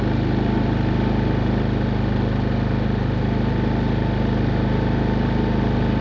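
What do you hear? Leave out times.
Harbor Freight Predator 3500 inverter generator's single-cylinder four-stroke engine running at an even, steady speed under a light load from an RV's battery charger and refrigerator.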